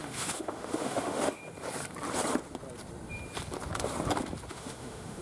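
Deflated Gumotex Twist inflatable kayak hull being unrolled and spread open on grass, its fabric rustling and flapping in irregular bursts as it is handled.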